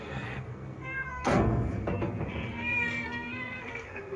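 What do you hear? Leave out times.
Domestic cat meowing at close range.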